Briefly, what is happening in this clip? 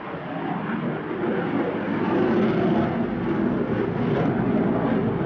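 HAL Tejas fighter's single GE F404 turbofan at display power as the jet pulls up into a steep climb.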